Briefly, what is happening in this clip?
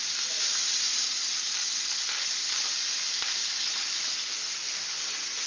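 Pork steak sizzling in hot olive oil in a cast-iron frying pan: a steady hiss with small crackles and spits.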